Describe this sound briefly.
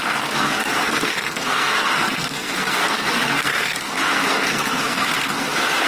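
A 1953 J. Chein Playland Whip No. 340 tin wind-up toy is running. Its clockwork spring motor drives the tin cars around the oval track with a steady metallic rattle, broken by many short, sharp clacks.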